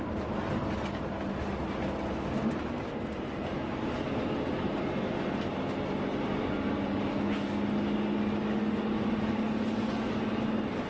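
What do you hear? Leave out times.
Inside the cab of a 2005 Country Coach Inspire motorhome accelerating up an interstate on-ramp.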